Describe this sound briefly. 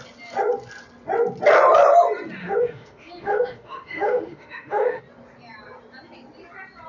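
Several dogs in a shelter kennel block barking over and over, short barks following one another closely throughout, with a faint low steady hum underneath.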